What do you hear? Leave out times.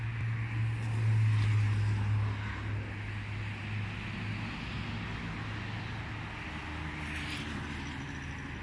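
Road traffic noise.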